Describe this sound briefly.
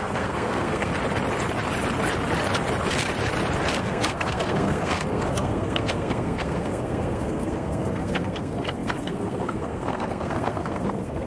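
Electric unicycle riding over cracked asphalt: steady tyre rumble and wind noise, with scattered clicks and rattles and a low hum.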